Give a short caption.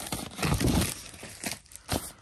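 Clear plastic shrink wrap being torn and peeled off a cardboard box, crinkling and crackling in irregular bursts.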